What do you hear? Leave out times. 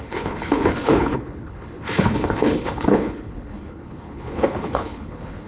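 Cardboard toy box being handled and turned in the hands: scraping, rustling and light taps of fingers on cardboard in several short bursts.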